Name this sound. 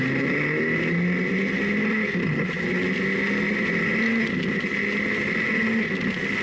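motorcycle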